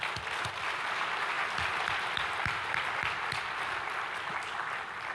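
Audience applause that swells up just after the start and thins out near the end, with a few louder, closer claps standing out in the middle.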